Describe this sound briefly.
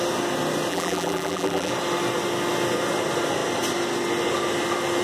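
Automatic sunray sanding machine running: an abrasive sanding head pressed against the inside of a spinning stainless steel kadai, giving a steady whirring, scouring noise with a constant underlying tone.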